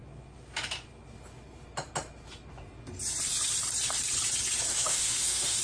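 A few light knocks, then a kitchen tap running steadily for about three seconds before it cuts off sharply.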